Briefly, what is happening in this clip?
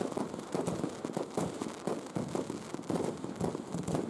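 Fireworks show: a dense, continuous barrage of exploding shells and crackling bursts. It starts with a sudden bang after a brief lull.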